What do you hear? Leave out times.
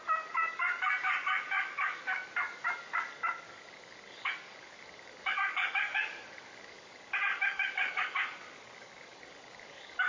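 Wild turkey calling in runs of rapid repeated notes.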